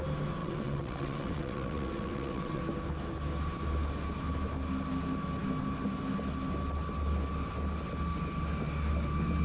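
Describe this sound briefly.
Passenger train running along the track, heard from inside the carriage.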